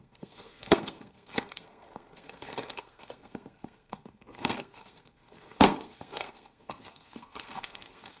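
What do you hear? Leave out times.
Scissors cutting through packing tape on a cardboard shipping box, with irregular rustling, scraping and clicking of the cardboard.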